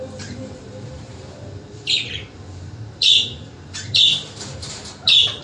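Parrots calling: four loud, sharp calls about a second apart starting about one and a half seconds in, with quicker, softer chirps among them.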